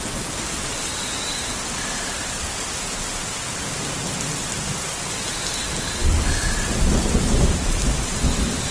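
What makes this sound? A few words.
thunderstorm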